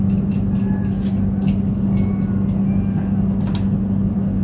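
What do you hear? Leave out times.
Frequent small wet clicks and smacks from cats' mouths, kittens lapping wet food and a cat licking, over a steady low hum.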